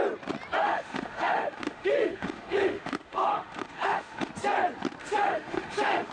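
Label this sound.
team chant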